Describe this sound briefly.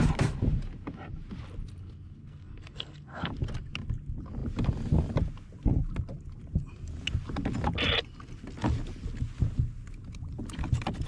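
Kayak on the open water: a steady low slosh and rumble of water and wind, with irregular knocks and bumps against the hull.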